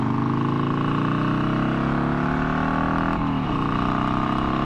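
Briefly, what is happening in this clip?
1991 Harley-Davidson FXLR's V-twin engine accelerating through the gears. Its pitch climbs steadily.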